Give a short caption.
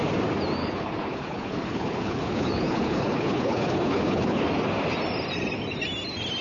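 Nature soundscape.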